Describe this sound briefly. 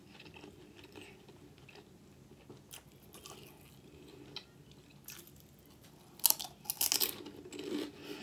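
Close-up chewing and crunching of Doritos tortilla chips, many small crackly crunches.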